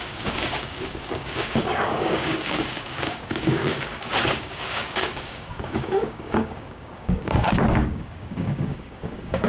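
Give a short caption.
Plastic packaging crinkling and tearing as a parcel in a black plastic mailer is cut open and unwrapped, with irregular knocks and thuds from a cardboard box being handled.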